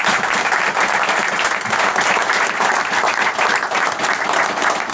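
Audience applauding, many people clapping hands in a dense, steady patter after a speech.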